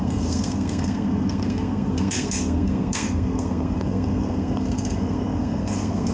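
Tabby house cat purring steadily, with three sharp light clicks close together a little under halfway through.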